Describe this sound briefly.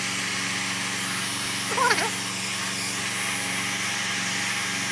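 Handheld electric heat gun running with a steady fan whir and hum, used to soften a thin pine strip for bending.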